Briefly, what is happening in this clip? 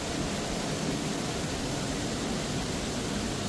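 Large waterfall pouring close by: a steady, loud rush of falling water.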